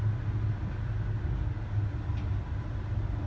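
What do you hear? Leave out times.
Low rumble of a tram running, heard from inside the car.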